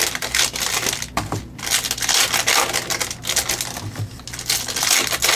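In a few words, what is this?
foil wrapper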